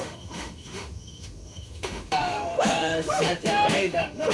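Sharp knocks at an uneven beat, joined about halfway by a loud voice singing in held, sliding notes, over a steady high cricket trill.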